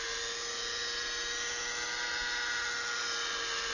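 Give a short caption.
Radio-controlled scale Bell 47G model helicopter in flight.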